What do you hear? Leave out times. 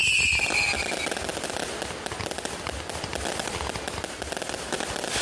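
Fireworks display going off in a continuous barrage of bangs and crackles.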